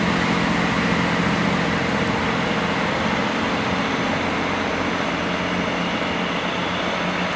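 A Class 158 diesel multiple unit pulling away, its underfloor diesel engines droning steadily over the running noise of the train, fading slowly as it moves off.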